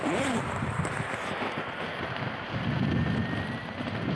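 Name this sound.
wind noise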